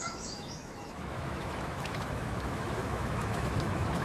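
A few short bird chirps, then a steady rushing of a wide flowing river that swells gently.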